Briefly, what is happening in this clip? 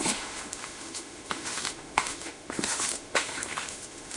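Metal spoon stirring coarse, wet chana dal paste and chopped onion in a plastic tub.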